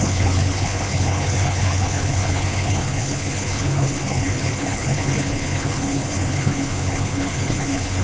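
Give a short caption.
Castor C314 front-loading washing machine running, its motor giving a steady low hum as the drum turns the laundry during a cotton wash.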